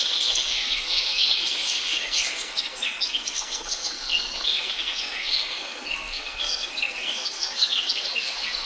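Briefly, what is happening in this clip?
Birdsong: many small birds chirping and trilling at once, a continuous busy chorus.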